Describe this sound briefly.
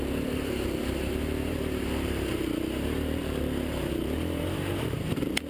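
Off-road dirt-bike engine heard through a helmet-mounted camera, its revs rising and falling constantly as it is ridden over rough trail.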